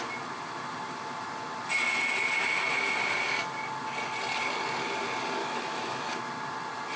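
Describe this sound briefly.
Wood lathe running while a turning tool cuts the tip of a spinning walnut blank, rounding it over.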